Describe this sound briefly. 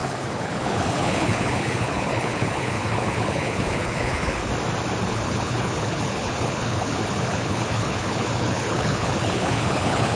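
Shallow brook rushing over flat rock ledges in small cascades: a steady rush of water.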